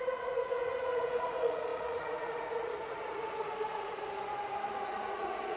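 Keihin-Tohoku Line E233 series electric train passing close, its motors giving a whine in several tones that slowly falls in pitch as the train slows, over a low rumble of wheels on rails.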